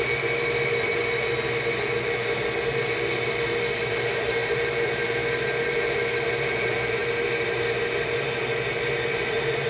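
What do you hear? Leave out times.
Rikon bandsaw running, its quarter-inch, six-tooth blade cutting through a thick block of air-dried walnut.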